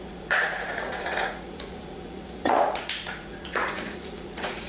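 Plastic measuring spoons and a spice jar clicking and knocking together as onion powder is shaken and measured out: a handful of separate sharp clicks, the loudest about two and a half seconds in.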